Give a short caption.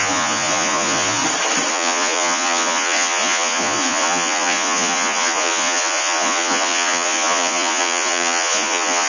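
Water jetting from a submersible pond pump's 3/4-inch outlet pipe and splashing onto rocks and into the pond.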